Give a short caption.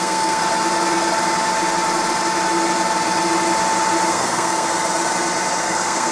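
Vertical milling machine's spindle running steadily with a constant whine while a carbide drill bit bores into the edge of a metal plate.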